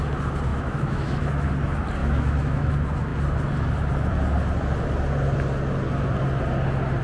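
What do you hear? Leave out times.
A moving vehicle heard from inside.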